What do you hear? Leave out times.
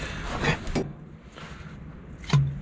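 Wrench and loose metal parts clinking and scraping while a hydraulic pump mount on a bulldozer is unbolted.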